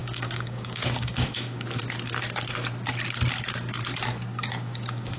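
Hot Toys 1/6 scale Iron Man Mark 45 figure's torso armor pieces clicking and tapping as they are handled and pushed back into place. There are many small irregular clicks, which thin out near the end.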